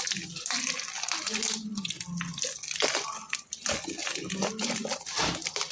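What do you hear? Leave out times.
A large homemade slime being kneaded, squeezed and stretched by hand while toothpaste is worked into it, giving irregular crackling and small clicking pops.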